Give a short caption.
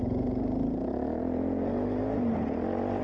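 Suzuki DR-Z400S single-cylinder four-stroke engine running while the bike is ridden.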